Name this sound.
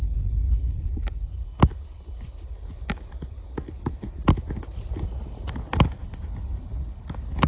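clicks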